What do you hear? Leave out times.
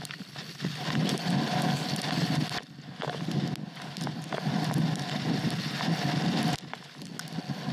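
Trek Full Stache 8 mountain bike riding a rough dirt trail: tyres rumbling over the ground, with frequent rattling clicks and knocks from the bike.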